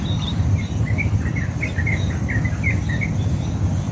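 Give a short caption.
Munias (emprit) chirping in short, quick series of thin high notes around a bird trap.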